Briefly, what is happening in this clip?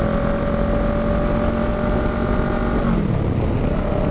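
Honda Rebel 500's parallel-twin engine pulling away under acceleration.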